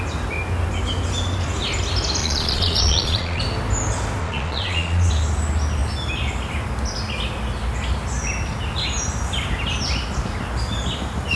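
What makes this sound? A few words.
songbird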